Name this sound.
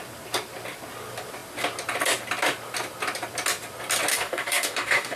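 computer case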